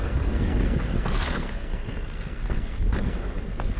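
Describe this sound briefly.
Mountain bike riding down a rough, rocky trail.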